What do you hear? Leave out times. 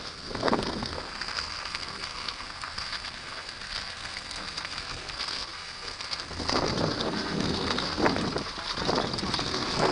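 Handbike rolling over cobblestones: a constant rattling rumble from the wheels and frame shaking over the stones, with irregular louder surges.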